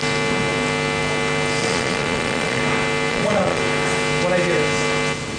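Steady electrical mains hum with many evenly spaced overtones, switching on abruptly and cutting off suddenly just before the end, with faint distant voices under it about three and a half and four and a half seconds in.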